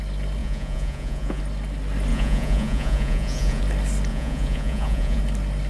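Steady low hum, growing a little louder about one and a half seconds in, with a single sudden thump near the end.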